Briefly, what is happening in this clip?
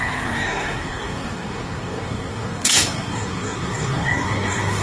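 A rooster crowing.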